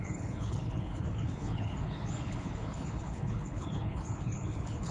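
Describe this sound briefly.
Small birds chirping now and then over a steady low background hum.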